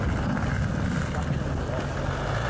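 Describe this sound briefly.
Dodge Ram pickup's engine running under load as its tyres spin and churn through snow on an icy slope.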